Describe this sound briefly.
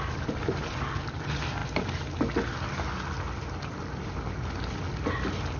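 Pork adobo sauce bubbling in a pan while a wooden spoon stirs it, knocking against the pan several times.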